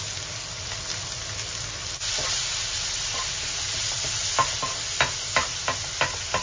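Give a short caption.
Sliced porcini and king oyster mushrooms sizzling in a hot nonstick wok as a spatula stir-fries them.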